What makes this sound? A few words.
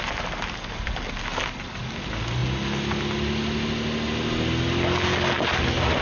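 truck engine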